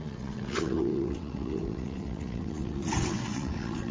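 Riding lawn mower's engine running, its note dipping and rising as the throttle changes, while the mower churns through shallow muddy water. A sharp click just under a second in and a brief hiss about three seconds in.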